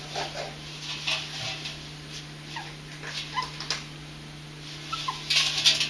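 Two pet ferrets play-fighting inside a front-loading washing machine drum: a few brief squeaks over the scratching and scrabbling of their claws on the drum, busiest about five and a half seconds in.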